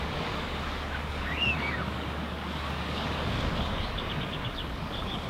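Baltic Sea surf washing steadily onto the beach, a continuous even rush. A short high call rises and falls about one and a half seconds in, and a quick run of faint high ticks follows later.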